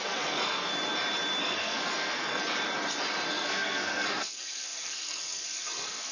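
Steady, dense noise of forging-line machinery running. About four seconds in it cuts off abruptly and gives way to a quieter, thinner hiss.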